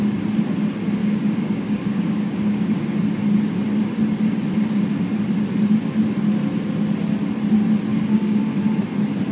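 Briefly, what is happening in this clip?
Steady cabin hum inside a Boeing 777-300ER while it taxis, its GE90-115B engines at idle.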